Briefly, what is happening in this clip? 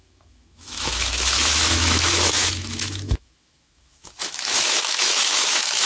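Thin clear plastic bag crinkling as a soft clutch bag is pulled out of it by hand.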